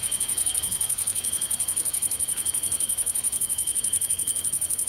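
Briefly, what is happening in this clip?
Grasshoppers chirring in a steady, fast-pulsing, high-pitched trill.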